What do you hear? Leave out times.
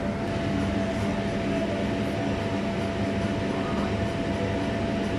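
A steady drone from a running kitchen appliance, with a constant hum and a thin held tone over it.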